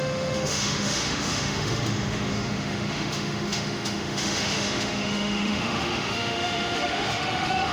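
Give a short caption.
Toronto T1 subway train at the platform: a steady hum from the standing train.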